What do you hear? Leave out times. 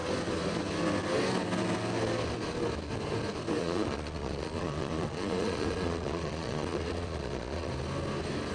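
Ski-Doo Summit snowmobile engine running as the sled rides along, its pitch wavering up and down with the throttle over a steady rush of noise.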